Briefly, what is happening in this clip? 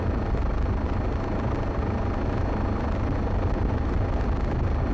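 Helicopter engine and rotor noise, loud and steady throughout.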